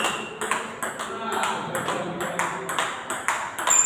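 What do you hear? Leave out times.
Table tennis multiball drill: balls are fed one after another and struck back, with rapid hits of ball on bat and bounces on the table. These make a fast, steady run of sharp clicks, some with a short high ping.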